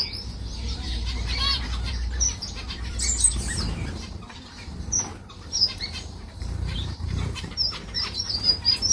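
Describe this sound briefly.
A flock of small cage finches, zebra finches among them, chirping with many short, high calls, mixed with the flutter of wings as birds fly about.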